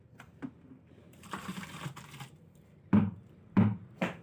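Watery cattle feed mash (comboran) poured from a bucket into a concrete trough with a splashing hiss, followed by three sharp knocks as the bucket is banged on the trough to empty it.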